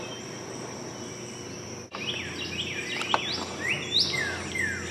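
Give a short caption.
Bluebirds chirping.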